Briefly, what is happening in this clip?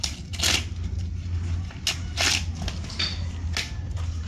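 Fresh corn being husked by hand: short dry tearing and rustling rips as the outer husks are pulled off the ears, several times over.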